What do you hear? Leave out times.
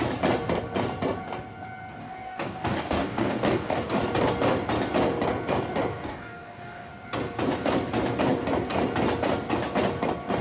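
Iyotetsu suburban train's wheels clattering over the joints of a diamond crossing with the tram tracks, in loud clusters as each bogie passes, with short lulls between cars.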